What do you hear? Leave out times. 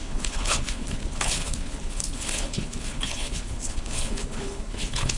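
Kitchen knife chopping fresh mint leaves on a wooden cutting board: a run of irregular, crisp cuts and light knocks of the blade on the wood.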